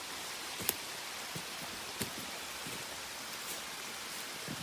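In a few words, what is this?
stream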